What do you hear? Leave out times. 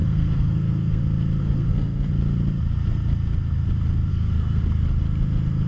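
2013 Harley-Davidson V-Rod Muscle's liquid-cooled V-twin engine running under way at road speed, recorded from the bike. The engine note changes pitch a few times as the ride goes on.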